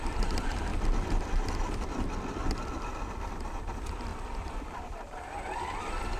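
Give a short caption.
Traxxas X-Maxx electric monster truck's brushless motor and gears whining.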